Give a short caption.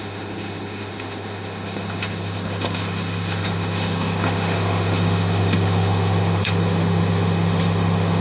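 Philips SL 202 front-loading washing machine draining between rinses.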